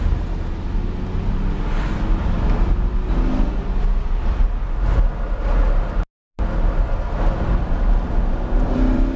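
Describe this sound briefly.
Lamborghini Huracán LP610-4's 5.2 L V10 heard from inside the cabin, a steady low rumble whose pitch rises and falls several times as the car accelerates and eases off through the corners.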